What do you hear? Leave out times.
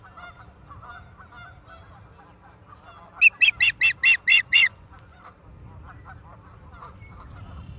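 Ospreys calling.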